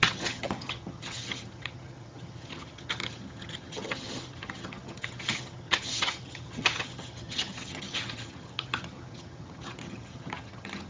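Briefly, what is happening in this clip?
A sheet of squared paper being folded and creased by hand into a paper airplane: irregular crinkling and rustling as the folds are pressed down.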